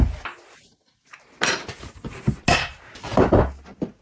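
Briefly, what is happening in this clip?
An irregular series of wooden knocks and clunks: boards and bar clamps being set down and handled on a wooden workbench.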